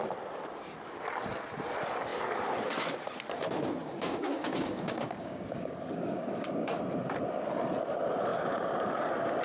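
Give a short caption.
Skateboard on skatepark concrete: wheels rolling, with a run of sharp clacks as the board strikes the ground.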